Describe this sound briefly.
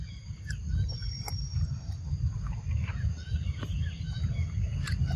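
Outdoor forest background: a steady low rumble, with scattered sharp clicks and faint short high chirps.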